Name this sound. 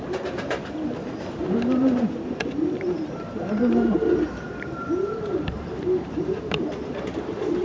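pigeon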